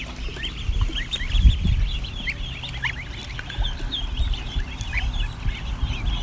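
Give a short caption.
A flock of ducklings and goslings peeping continuously, many short high-pitched chirps overlapping.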